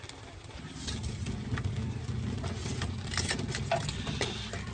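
Metal tongs clinking and scraping against lumps of charcoal in a clay charcoal stove, a scatter of sharp clicks that grow louder in the second half, over a steady low rumble.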